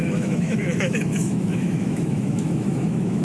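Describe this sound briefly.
Jet airliner on its takeoff roll heard from inside the passenger cabin: loud, steady, deep engine and rolling noise with no let-up.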